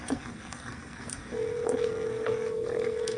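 A telephone ringback tone: one steady tone about two seconds long, starting near the middle, the sign that the called phone is ringing at the other end. A few faint clicks come around it.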